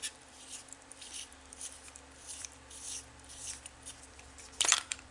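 Light metal rubbing and scraping as an adjustment collar is worked off an aluminium bicycle hub and the through axle is slid out, with one sharp metallic click about four and a half seconds in.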